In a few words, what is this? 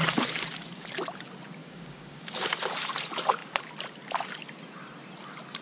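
fish splashing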